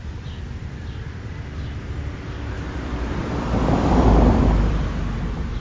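A road vehicle passing by: its noise swells to a peak about four seconds in, with a deep rumble, then fades away. A few faint bird chirps come through.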